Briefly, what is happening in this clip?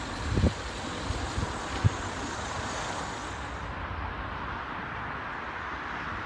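Steady road traffic noise, a continuous hiss and rumble of passing vehicles.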